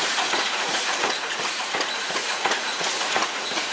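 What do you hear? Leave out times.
Several stationary steam engines running at once, with their moving parts and belts making a steady, rapid rhythmic clatter.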